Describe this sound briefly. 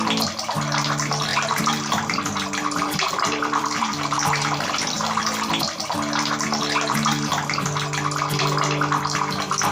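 Water trickling and splashing steadily from the pipe spout of a small homemade wall-waterfall fountain into its basin.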